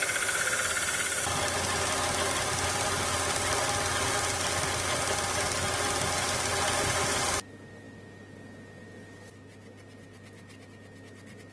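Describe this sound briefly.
Small vertical belt sander running.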